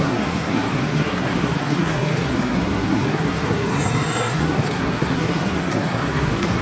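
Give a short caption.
Steady city street traffic noise from cars and motorbikes.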